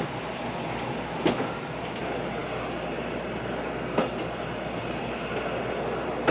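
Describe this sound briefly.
Train running on jointed track: a steady rumble.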